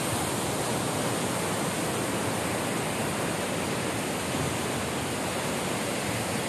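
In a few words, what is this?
ocean waves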